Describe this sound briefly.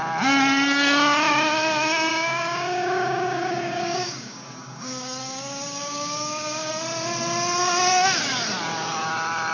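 Radio-controlled off-road buggy's motor revving up and down as it drives.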